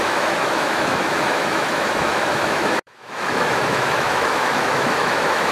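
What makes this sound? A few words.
stream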